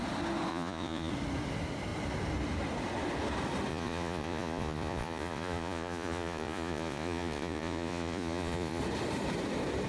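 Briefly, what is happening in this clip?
Freight train passing close by.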